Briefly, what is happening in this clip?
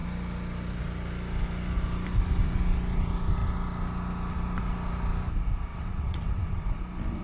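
A small engine runs steadily, driving the pump that pushes corn syrup feed through a hose into the beehives.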